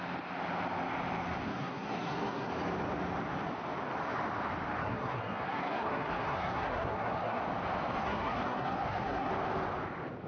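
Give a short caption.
Traffic on a dual carriageway passing below.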